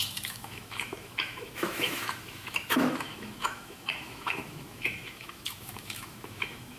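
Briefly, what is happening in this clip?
Close-miked chewing of lobster meat.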